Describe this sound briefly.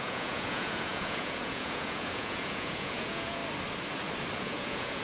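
Ocean surf: a steady, even roar of breaking waves, with no single crash standing out.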